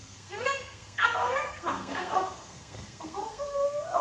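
Macaque monkey vocalising: three bursts of short, high-pitched calls.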